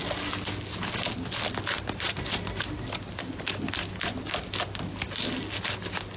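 Blue glue-and-borax jiggly slime being stretched and folded by hand: faint, irregular sticky clicks and small pops, the sharpest about half a second in.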